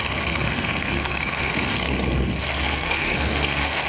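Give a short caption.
Radio-controlled helicopter's motor and rotor whine, recorded by a camera on the helicopter in flight: a steady mechanical whine with hiss.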